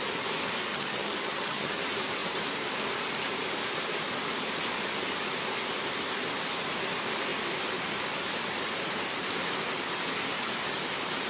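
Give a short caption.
Shallow mountain stream rushing over rocks and boulders in small cascades: a steady, hissy rush of water that does not change.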